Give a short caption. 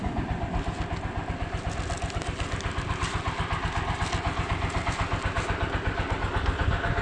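Small single-cylinder diesel water-pump engines (dompeng) running steadily, drawing water to irrigate rice fields, with an even, rapid thudding pulse.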